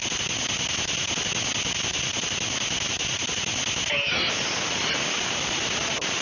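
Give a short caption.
Ghost box sweeping through FM radio frequencies, giving a steady hiss of radio static.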